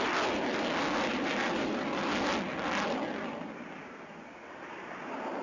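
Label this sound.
jet engine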